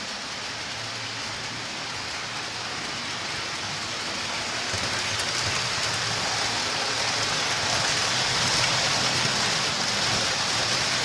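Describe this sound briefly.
O scale model trains running on a three-rail layout: a steady hiss and rattle of metal wheels on track over a low motor hum.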